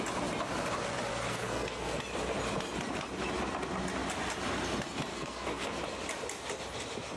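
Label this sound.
steam train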